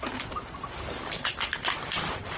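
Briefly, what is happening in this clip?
Plastic wrapping of an L.O.L. Surprise ball being torn open and crumpled by hand.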